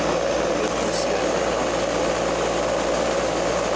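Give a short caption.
Homemade heat pump water heater running.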